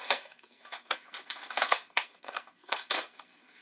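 Plastic Snack Pack pudding cups crackling and snapping as one is pried off the multipack: a run of sharp, irregular cracks, the loudest about two and three seconds in.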